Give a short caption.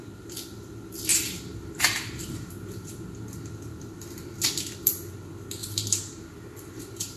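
Small kitchen knife peeling the dry outer skin off an onion: irregular short scrapes and crackles.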